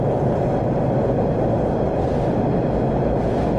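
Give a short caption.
MBTA Orange Line Hawker Siddeley 01200-series subway car running on the rails: a loud, steady rumble of motors and wheels.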